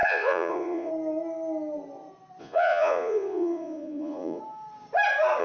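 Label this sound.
dog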